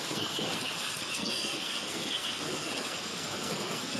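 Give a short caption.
Wind rushing and buffeting the microphone in irregular low gusts.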